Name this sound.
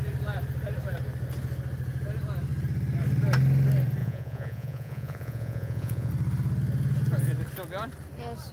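UTV engine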